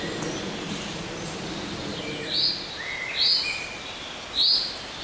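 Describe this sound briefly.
Woodland birdsong: several small birds calling and singing.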